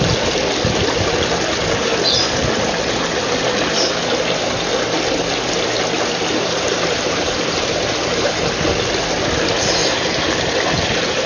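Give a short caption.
Water trickling and splashing steadily into a fish pond.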